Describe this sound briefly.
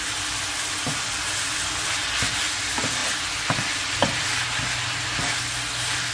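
Ground pork sizzling in a frying pan as a wooden spatula stirs and breaks it up, with scattered knocks and scrapes of the spatula against the pan.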